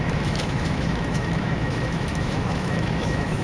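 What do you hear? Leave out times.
Steady rumble and rush of a Shinkansen bullet train running at speed, heard inside the passenger cabin.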